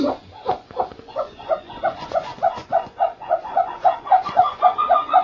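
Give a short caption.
Caged snowcock calling: a long run of quick repeated notes that speeds up and grows louder.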